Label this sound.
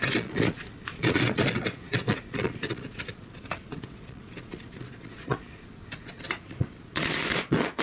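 power drill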